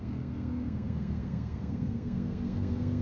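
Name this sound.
vehicle engine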